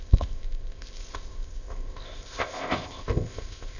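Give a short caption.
Hands kneading and squeezing mixed minced meat in a plastic bowl: continuous wet squelching and squishing with irregular sticky smacks, a foley sound for flesh wounds.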